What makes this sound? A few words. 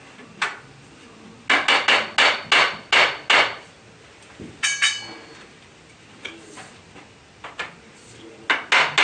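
hammer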